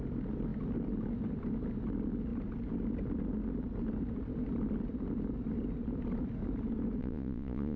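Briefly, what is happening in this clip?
Engine of an off-road vehicle running steadily on a gravel mountain road, with rumble from the tyres and the ride.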